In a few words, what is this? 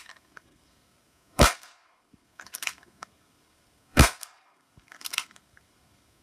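airsoft revolver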